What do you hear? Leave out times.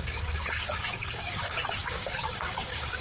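Brook water trickling steadily.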